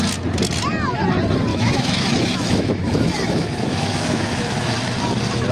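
Engines of several demolition derby pickup trucks running and revving as they drive around the arena, with voices over them.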